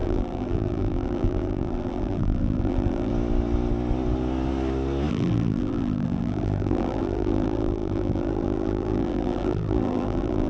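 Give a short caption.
2007 KTM 250 EXC-F's single-cylinder four-stroke engine being ridden on a trail, its revs rising and falling over and over as the throttle is opened and closed.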